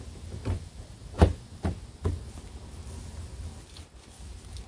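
Plastic lid of an Aerobin compost bin being pressed and knocked into place on the bin: four short dull knocks in the first half, the second the loudest.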